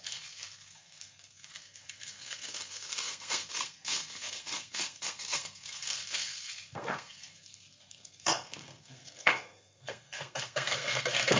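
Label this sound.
whisk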